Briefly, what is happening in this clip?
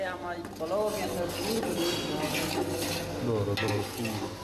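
A metal spoon stirring and scraping browned onions that are sizzling in oil in an aluminium pot.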